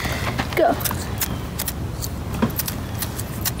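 Outdoor Elements Firebiner's striker scraped against its ferro rod in short, irregular strokes, a series of small metallic scratches and ticks. It is trying to throw sparks into cotton tinder that has not yet caught.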